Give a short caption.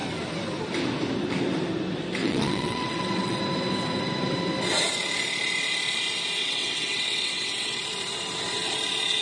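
425CNC automatic metal circular saw pipe-cutting machine running through its cycle on metal tube.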